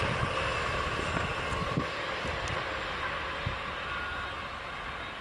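Electric Intercity train with a DB Class 101 locomotive at its rear running away into the distance: its rolling noise and a steady hum fade steadily. A short low thump about one and a half seconds in.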